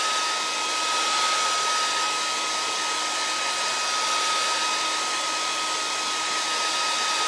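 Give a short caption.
Handheld blow dryer running steadily, a whine over its rushing air, as it dries chalk paste on a wooden cutout.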